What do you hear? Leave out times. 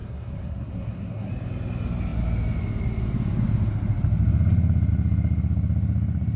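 Motorcycles passing one after another through a hairpin bend. Each engine revs up in pitch as the bike accelerates out of the corner.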